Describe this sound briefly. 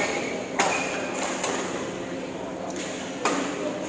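Badminton rackets striking the shuttlecock in a rally.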